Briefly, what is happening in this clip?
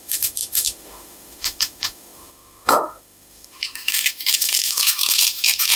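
Small glitter and sprinkle containers being handled over trays of slime: many short clicks and taps of caps, corks and lids.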